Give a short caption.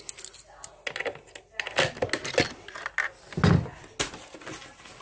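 Handling noise.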